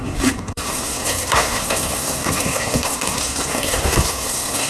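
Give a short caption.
A kitchen knife chopping mustard greens on a wooden chopping board in irregular strokes.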